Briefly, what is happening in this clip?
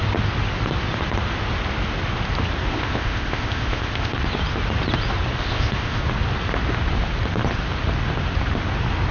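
Rain falling on an umbrella, with many scattered sharp taps of single drops.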